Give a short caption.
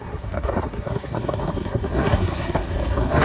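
Wind buffeting the microphone on a moving bicycle, over a low rumble of vehicles and machinery.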